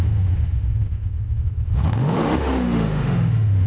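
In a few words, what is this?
car engine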